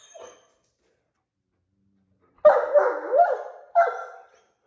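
Great Dane 'singing': a run of long, howling barks that rise and fall in pitch, starting about halfway in.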